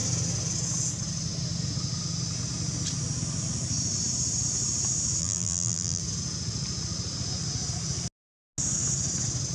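Steady outdoor background noise: a low engine-like hum with a high, steady buzz above it. The sound cuts out completely for about half a second near the end.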